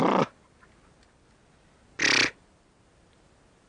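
Two short, loud vocal calls, one just after the start and one about two seconds later, each lasting about a third of a second.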